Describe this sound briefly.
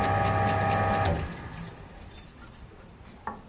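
Wood lathe motor running with a steady whine while a small turned wooden piece is buffed against its spinning polishing wheel.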